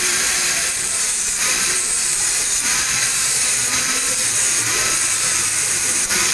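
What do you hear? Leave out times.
Electric angle grinder with a cutting disc running continuously, cutting into the steel of an old ceramic tile cutter. A few times the motor's pitch dips and recovers as the disc bites.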